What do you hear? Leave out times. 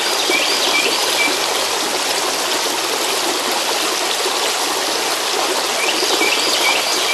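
Shallow creek running steadily over rocks, a constant even rush of water.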